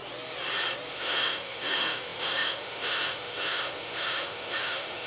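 A cordless drill spins a valve against its seat in a GM LS cylinder head, with valve grinding compound between them. The compound cutting makes a loud, gritty rasp that pulses about twice a second over the drill motor's wavering whine. It stops abruptly just before the end.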